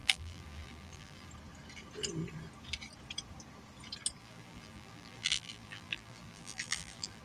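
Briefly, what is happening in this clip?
Scattered light clicks and rustles of a breakfast sandwich and its wrapper being handled and eaten, over a faint low hum.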